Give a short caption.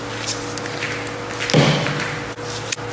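A trigger spray bottle squirting a few short bursts onto a cardboard box.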